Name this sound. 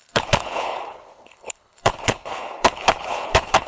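pistol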